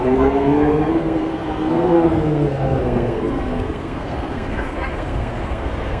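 City street traffic, with a pitched drone that rises slowly for about two seconds and then falls away over a steady low rumble.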